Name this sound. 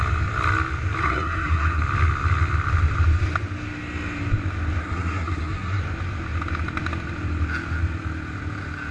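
engine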